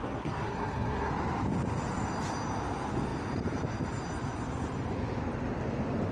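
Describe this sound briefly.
Steady city street traffic: cars and MAZ-215 articulated diesel city buses driving past.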